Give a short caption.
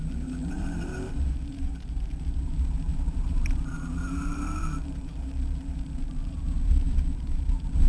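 A 1992 Ford Mustang 5.0's V8 engine heard from inside the car as it accelerates hard.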